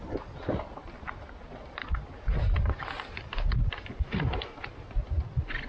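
Footsteps crunching on a hiking trail: irregular crunches and clicks with dull low thumps, loudest from about one and a half to four seconds in.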